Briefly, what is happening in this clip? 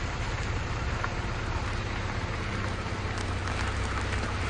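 Car tyres rolling over a gravel and dirt road: a steady crunching of loose stones under the tyres, with a low engine rumble.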